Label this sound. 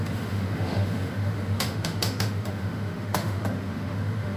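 pot and ladle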